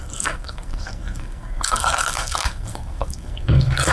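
Close-miked crunching and chewing of crispy fried chicken coating, with a dense run of crunches about two seconds in and another near the end.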